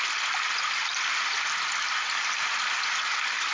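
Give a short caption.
Shallow river running steadily over riffles, an even hiss of flowing water.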